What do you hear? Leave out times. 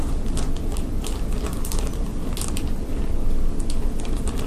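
Hands working cornstarch and water into oobleck in a plastic Tupperware dish.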